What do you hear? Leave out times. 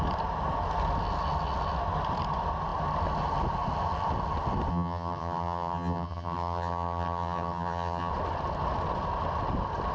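Wind rushing over the microphone of a camera on a moving road bike, over a steady rumble of tyres and road vibration.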